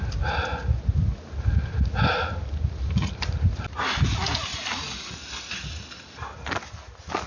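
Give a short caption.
Footsteps crunching and clattering on loose rock during a steep mountain descent.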